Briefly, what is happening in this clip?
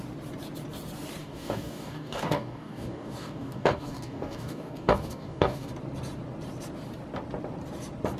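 Restaurant dining-room tone: a steady low hum.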